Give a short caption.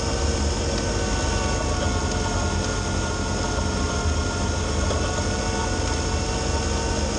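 Kubota B2601 compact tractor's three-cylinder diesel engine running steadily, powering a front-mounted snowblower that is cutting and throwing snow.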